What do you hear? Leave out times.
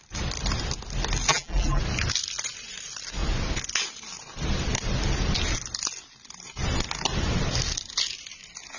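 Thin dried clear film crackling and tearing as it is peeled with tweezers from small dishes, coming in repeated bursts of crisp crinkling with short pauses between.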